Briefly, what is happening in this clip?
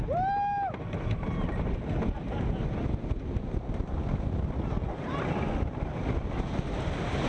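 Wooden roller coaster train rattling along its track at speed, with wind buffeting the microphone.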